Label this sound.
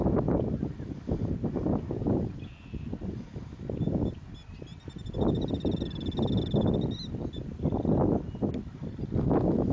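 wind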